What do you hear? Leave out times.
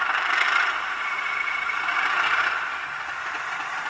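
Sampled Class 37 diesel engine sound from an N gauge model's LokSound V4 sound decoder, played through its small speaker, running steadily.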